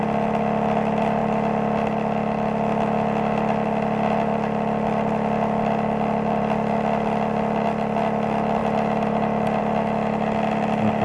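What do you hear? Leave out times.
Homemade pulse-motor generator (two magnet rotors spinning past coils) running with a steady machine hum of several tones.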